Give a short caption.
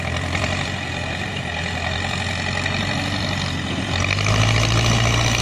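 Manitou TLB 740S backhoe loader's diesel engine running while the machine works.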